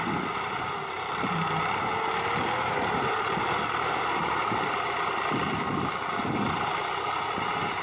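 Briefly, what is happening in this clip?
Farm tractor engine running as the tractor drives through deep mud.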